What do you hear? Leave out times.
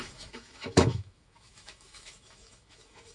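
Artificial daisy stems being handled and worked into a poly burlap mesh wreath. There are two sharp clicks.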